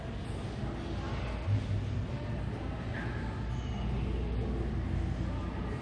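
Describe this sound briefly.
Steady low rumble of room noise, with faint indistinct sounds above it.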